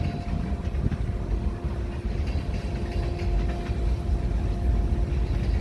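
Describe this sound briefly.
Steady low rumble of an approaching freight train led by a CN diesel locomotive, with a steady two-note hum an octave apart through most of it.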